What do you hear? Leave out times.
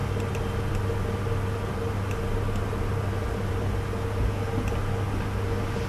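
Steady low electrical or mechanical hum with an even hiss, with a few faint clicks scattered through it.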